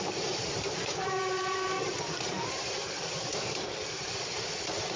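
Myanmar Railways railbus running along the track with a steady rumble and occasional wheel clicks over rail joints. About a second in, a horn sounds once, a short blast of under a second.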